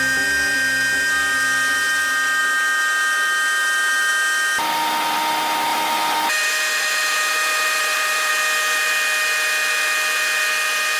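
Spindle moulder (wood shaper) running with a steady high whine while a board is fed along its fence past the cutter. About five seconds in the tone changes for a second or two, then the same whine returns.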